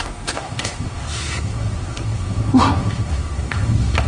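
Tarot cards being shuffled and handled, a few short snaps and a soft riffle of card stock, over a steady low room hum. A short, louder sound with some pitch comes near three seconds in.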